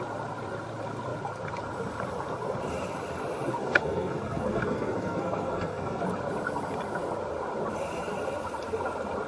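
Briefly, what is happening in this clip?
Underwater sound of scuba divers breathing through their regulators.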